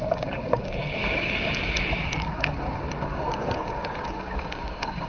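Underwater ambience recorded by a camera on a scuba dive: a steady watery wash with scattered sharp clicks, and a hiss lasting about a second that starts about a second in.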